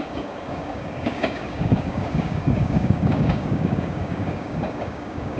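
A car driving past close by: the low rumble of its tyres and engine rises about one and a half seconds in and stays up.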